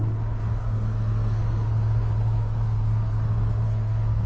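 Steady low drone of road and engine noise inside the cabin of a Nissan Patrol Y62 cruising on a highway.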